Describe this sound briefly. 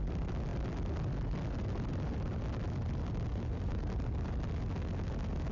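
Space Shuttle launch: the solid rocket boosters and main engines running at full thrust, a loud, steady noise heaviest in the deep low end.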